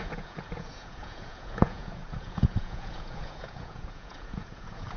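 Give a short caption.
Wind rumbling on the microphone and sea water washing against shoreline rocks.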